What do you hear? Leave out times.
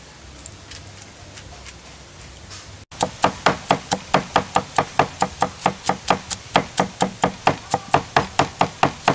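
Cleaver chopping garlic on a thick wooden chopping board.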